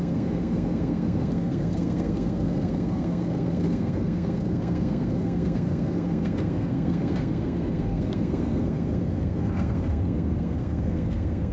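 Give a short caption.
Steady cabin noise inside an Airbus A319 on approach: a loud, even rush of engine and airflow noise with a steady low hum.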